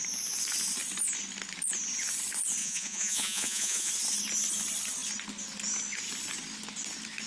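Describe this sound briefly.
Sumatran niltava nestlings begging at the nest.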